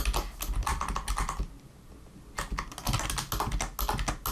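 Typing on a computer keyboard: runs of quick key clicks, with a pause of about a second in the middle.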